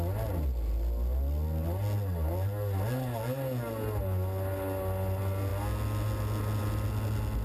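Stand-up jet ski engine heard close up from the hull, revving up and down through turns, then holding a steady pitch with a small rise partway through. It cuts out for an instant near the end.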